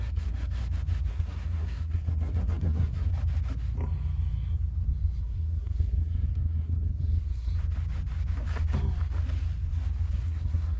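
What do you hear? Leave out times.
A cloth rag scrubbing back and forth on a ribbed aluminium trailer deck: quick, scratchy rubbing strokes that come and go. Under it runs a steady low rumble, which is the loudest sound.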